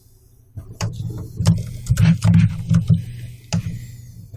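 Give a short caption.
Computer keyboard keystrokes and mouse clicks, irregular taps in clusters.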